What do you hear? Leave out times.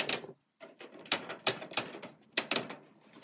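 Tin snips cutting galvanized hardware cloth, a long irregular run of sharp metallic clicks as the wire strands snap.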